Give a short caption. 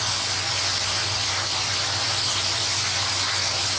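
Doughnuts deep-frying in hot oil: a steady sizzle with a few faint ticks, over a low steady hum.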